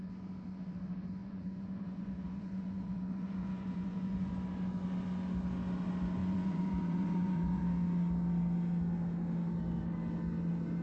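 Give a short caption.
Electric trolling motor on a fishing kayak humming steadily.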